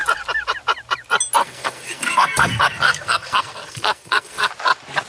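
A man laughing heartily and at length, a quick run of rhythmic "ha" sounds, about four a second.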